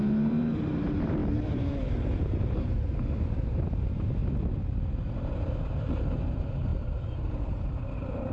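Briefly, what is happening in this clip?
KTM 450 dirt bike's single-cylinder four-stroke engine running under way, its pitch rising and falling as it is ridden.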